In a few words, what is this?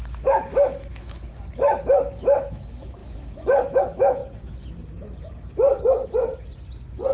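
dog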